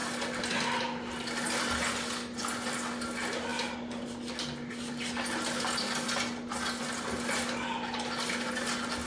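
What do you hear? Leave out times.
Steady low hum with an even rushing noise over it and a few faint knocks.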